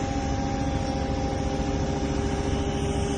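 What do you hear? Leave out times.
CNC router spindle running while its bit carves wavy grooves into a wooden board: a steady tone over continuous cutting noise.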